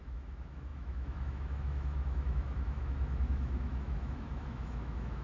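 Low, steady background rumble that grows louder about a second in and eases slightly near the end.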